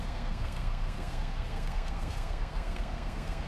Soundscapes > Urban
Walking through the hall and corridor under the station platforms - Warsaw-East International Railway Station
Tascam DR680 Mk2 and two Audio-Technica U851